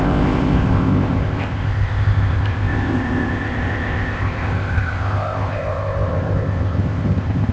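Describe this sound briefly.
Yamaha Kodiak 700 ATV's single-cylinder four-stroke engine running steadily under way over rough ground, with knocks and rattles from the bumps.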